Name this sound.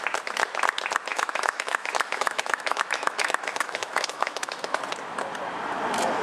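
applause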